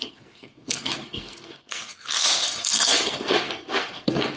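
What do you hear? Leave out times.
A person chewing a mouthful of crusty ham baguette sandwich close to the microphone, in irregular bursts of mouth noise.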